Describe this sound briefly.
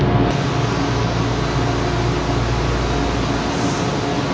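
Steady hum of an electric train's air conditioning and onboard equipment. Inside the car it is a low drone with several steady tones.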